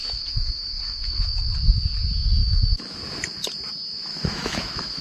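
A steady, high-pitched insect chorus drones without a break. A low rumble underneath cuts off abruptly about two and a half seconds in, and scattered light clicks and rustles follow.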